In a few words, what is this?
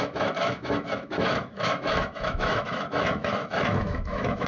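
body filler scraping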